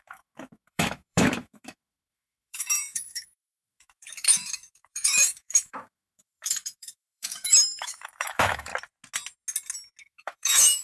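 Steel sockets and wrenches clinking and clattering in a toolbox as a hand rummages through them, in a string of irregular loud clatters.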